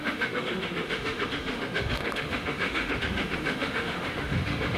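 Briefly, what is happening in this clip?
LNER A3 steam locomotive 60103 Flying Scotsman running through under steam, its regular exhaust beats growing louder as it nears and passes.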